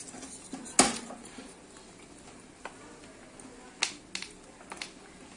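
Scattered light clicks and taps of a hand handling the magnetron and its metal fittings inside an opened microwave oven, with one sharper knock about half a second in.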